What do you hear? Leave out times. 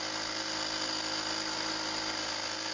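Small 12-volt 300 psi portable air compressor running steadily, its motor-driven pump forcing air into a balloon.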